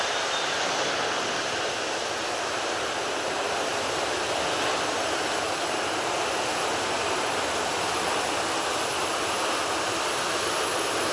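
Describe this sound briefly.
Boeing 737-800's CFM56-7B turbofan engines running steadily at taxi power, a constant jet hum.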